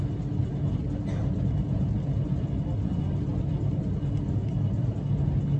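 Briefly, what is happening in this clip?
W class electric tram running along street track, heard from the cab: a steady rumble of wheels and running gear.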